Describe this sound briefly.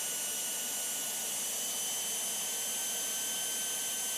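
Home-built Kamps gas turbine running on kerosene: a high whine over a rushing hiss.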